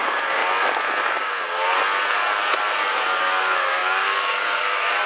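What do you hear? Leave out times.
Snowmobile engine running hard at speed, its pitch wavering up and down with the throttle.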